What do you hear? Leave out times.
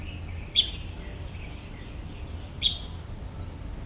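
Birds chirping.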